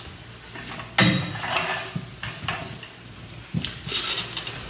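Handling noises at a pulpit as the preacher settles in: a few separate knocks and clicks, the loudest about a second in, and a brief rustle near the end.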